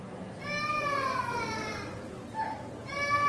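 A high, drawn-out wailing cry heard twice, each about a second or more long and sliding down in pitch, over a low background murmur.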